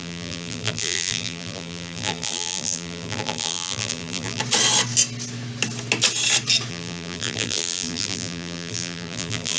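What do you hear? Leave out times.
Irregular light metallic clicks and clinks of bolts and hand tools being handled while the bolts of a scooter's CVT transmission cover are taken off.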